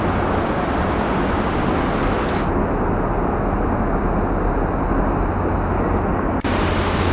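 Steady background rumble of distant traffic and city noise with a low hum. It drops out briefly about six and a half seconds in.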